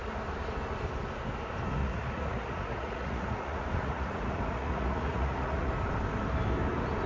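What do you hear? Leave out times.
MBB-Kawasaki BK117-A3 twin-turbine helicopter hover-taxiing low over the airfield.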